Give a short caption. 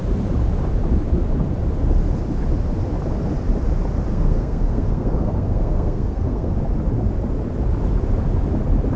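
Steady, low-pitched rush of ocean surf meeting lava, with no distinct breaks or separate events.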